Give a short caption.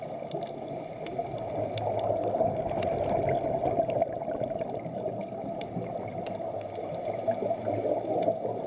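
Underwater sound of scuba diving: a steady rushing and gurgling of regulator breathing and exhaled bubbles.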